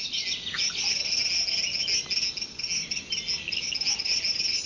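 Forest nature ambience: a dense, continuous chorus of high chirping from insects and birds, with an occasional lower bird call standing out.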